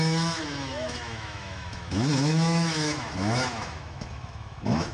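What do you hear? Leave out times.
Enduro dirt bike engines revving hard in repeated bursts.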